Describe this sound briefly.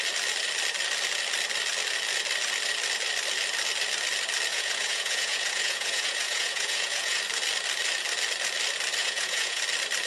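Dozens of clockwork metronomes ticking at once on a shared platform, out of step with one another, so their clicks merge into a dense, steady rattle with no clear beat.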